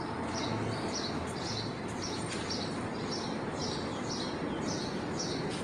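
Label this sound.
bird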